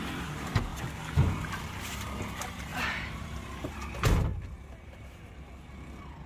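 4x4 motorhome driving through flood water, heard inside the cab: a steady rumble with several sharp knocks and thumps, the loudest about four seconds in. After that it goes quieter.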